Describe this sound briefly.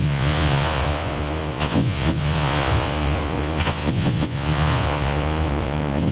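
Fireworks going off.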